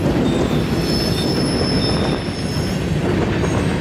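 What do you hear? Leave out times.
Norfolk Southern freight train at a crossing.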